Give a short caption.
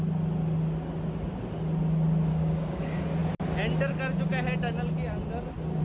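A motor vehicle driving through a long road tunnel, heard from the back of the moving vehicle: steady engine and road noise with a low drone throughout.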